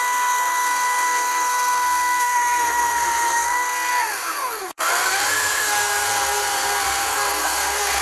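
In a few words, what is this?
chainsaw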